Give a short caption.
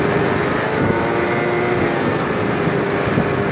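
Peugeot Jet C-Tech 50cc scooter's two-stroke engine running under way, its note rising and falling again and again as the throttle is opened and eased in slow traffic, with road and wind noise on the microphone.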